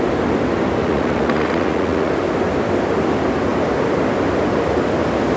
Neringos sav., Lithuania - Nida Forest at Night
Recordist: Saso Puckovski. Calm night inside the forest, woodpeckers, nocturnal insects, wind. Recorded with ZOOM H2N Handy Recorder.
2 August 2016